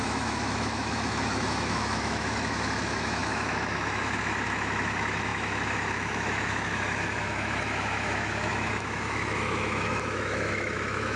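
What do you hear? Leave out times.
Swaraj 855 tractor's diesel engine running steadily and loudly.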